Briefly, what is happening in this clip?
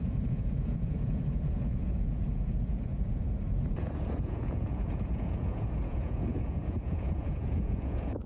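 Loud, rumbling noise from a car driving on an open highway.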